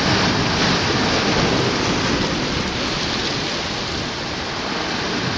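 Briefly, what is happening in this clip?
Sea surf washing against shore rocks, a steady rushing that swells louder now and then, with some wind.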